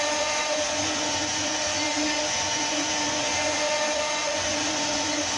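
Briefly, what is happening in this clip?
CNC router's high-speed spindle motor running with a steady whine while its bit carves a relief into a wooden panel, the hiss of the cutter in the wood mixed in.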